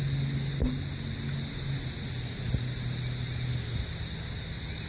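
Steady high-pitched insect chorus over a low steady hum, with one sharp click a little under a second in and a fainter one in the middle.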